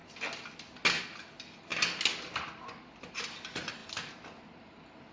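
Handling noise: a series of irregular knocks and clicks as an air conditioner's circuit board and its power cables are picked up and moved about on a wooden desk.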